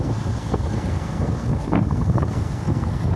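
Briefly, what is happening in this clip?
Wind buffeting the microphone over the steady low rumble of a vehicle driving along a road, with a few brief knocks or rattles.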